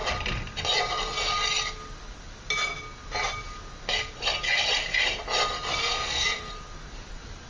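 Steel spoon scraping and stirring a dry, spice-coated mixture around a stainless steel pan, in a series of scraping strokes each about a second long, pausing near the end.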